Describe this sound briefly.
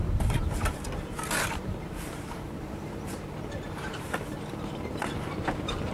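Shovels scraping and knocking in damp sand and concrete mix while concrete blocks are filled by hand in a mould: irregular scrapes and clinks.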